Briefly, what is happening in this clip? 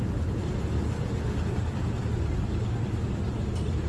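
Heavy diesel engines of tracked armoured military vehicles, KAAV amphibious assault vehicles among them, running steadily as the vehicles drive past, a continuous low rumble.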